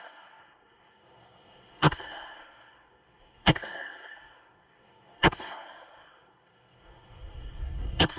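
Four 9mm pistol shots from a Canik TP9SFX, about one and a half to three seconds apart. Each shot is followed by the ringing clang of the steel silhouette target being hit.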